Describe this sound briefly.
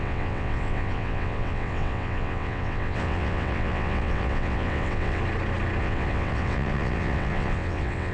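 A narrowboat's diesel engine running steadily at cruising speed, a low even drone whose pitch shifts slightly a few times.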